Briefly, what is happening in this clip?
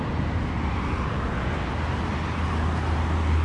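Road traffic on a seaside avenue: cars passing one after another, swelling and fading as each goes by.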